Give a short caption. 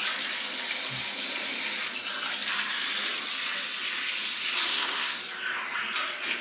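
Water running steadily from a handheld shower-brush head as it is worked over a wet cat's fur, a continuous spray of water.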